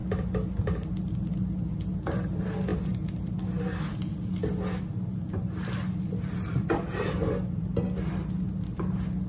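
Butter sizzling in a frying pan under a grilled cheese sandwich, with a slotted spatula pressing, scraping and turning the sandwich in the pan. Two sharper knocks of the spatula against the pan come, one at the very start and one about six and a half seconds in, over a steady low hum.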